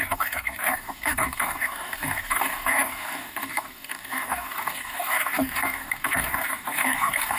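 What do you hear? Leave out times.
Water splashing and lapping against the nose of a wooden stand-up paddleboard as it moves through small waves, in uneven, irregular splashes.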